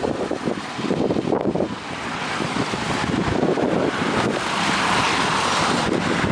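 Wind buffeting the microphone, then road traffic: a passing vehicle's engine and tyre noise swells to its loudest about four to five seconds in.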